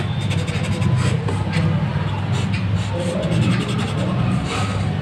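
Scratching strokes of a writing tip drawing lines on paper, over a low steady hum.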